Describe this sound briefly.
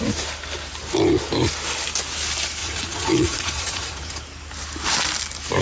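Two young pigs grunting as they sniff around onion tops: about eight short grunts spread through.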